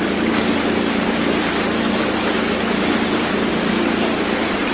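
Small canal boat's engine running steadily under way, a constant low hum over an even rushing wash.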